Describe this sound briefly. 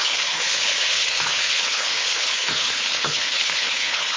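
Chicken pieces sizzling as they fry in a pan, stirred with a spatula that knocks and scrapes against the pan now and then.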